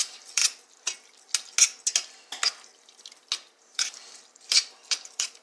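A spoon stirring canned corn in a stainless steel saucepan, clinking and scraping against the pot's sides and bottom in irregular strokes, about two a second.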